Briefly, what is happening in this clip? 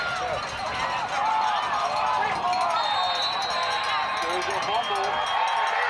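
Football crowd in the stands yelling and shouting during a play, many voices overlapping at once.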